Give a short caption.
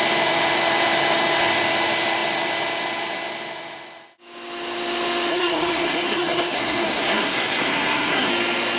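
Small axial electric fan running steadily, blowing air through the fins of an aluminium transmission-cooler radiator: a continuous whir with a steady hum.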